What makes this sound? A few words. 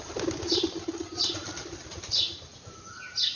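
pigeon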